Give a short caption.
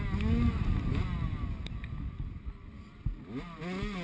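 Minicross motorcycle engine heard from the onboard camera, revving up and down as the throttle is worked.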